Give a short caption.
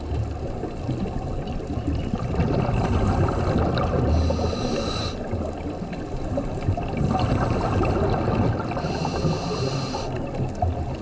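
Scuba diver breathing through a regulator underwater.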